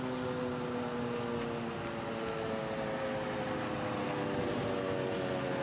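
Federal Signal 2001-SRNB electromechanical rotating siren winding down after its steady alert signal: its chord of tones slides slowly and steadily lower.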